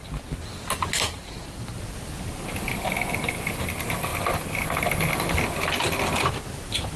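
OO-gauge model GWR Large Prairie tank locomotive running slowly, its small electric motor whirring faintly and growing louder, with its wheels clicking over rail joints and pointwork. Two sharp clicks sound about a second in.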